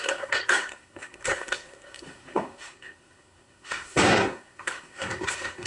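A scoring board and a paper strip being handled and moved off a cutting mat. There are clicks and rustles in the first second, a few scattered taps, then a louder crunching clatter about four seconds in, with more rustling near the end.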